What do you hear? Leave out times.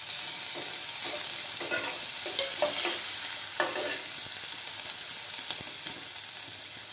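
Sliced onions sizzling in hot oil with cumin seeds in a non-stick pan.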